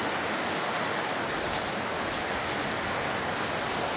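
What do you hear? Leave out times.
Heavy rain pouring steadily, a constant even hiss with a few faint drop ticks.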